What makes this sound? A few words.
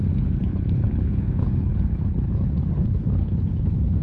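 motorcycle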